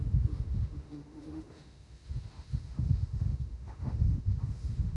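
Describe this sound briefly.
Wind rumbling in gusts on the microphone.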